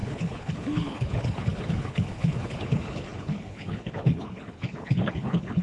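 Wind buffeting the microphone on a moving pedal boat: an uneven low rumble that comes and goes, over light noise from the boat on the water, with a few faint clicks near the end.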